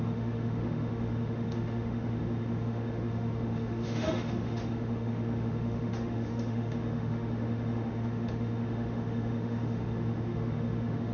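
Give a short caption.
Steady low electrical hum.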